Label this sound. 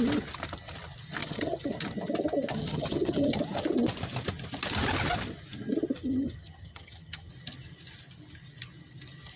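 pigeon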